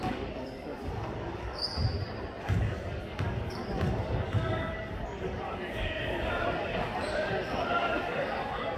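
A basketball bouncing on a hardwood gym floor, several thumps, with short sneaker squeaks and voices echoing in the gym. A referee's whistle blows for about half a second near the end.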